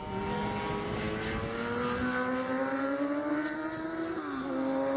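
A racing motorcycle's combustion engine accelerating, its pitch climbing steadily for about four seconds, then dropping at a gear change and holding at the lower pitch.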